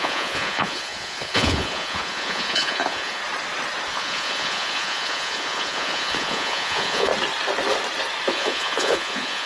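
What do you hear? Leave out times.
Potatoes frying in hot oil in a pot, a steady sizzle, with a few sharp knocks and clatter of a lid and fork against the pot.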